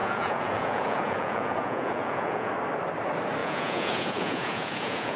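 TGV V150 high-speed train passing at about 574 km/h: a loud, steady rushing roar that turns brighter and hissier about four seconds in.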